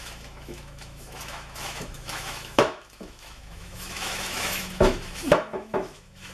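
Hard knocks and clatter of a Cubii Jr under-desk elliptical being lifted, set down on a table and handled: one sharp knock about two and a half seconds in, a stretch of rustling, then several more knocks near the end.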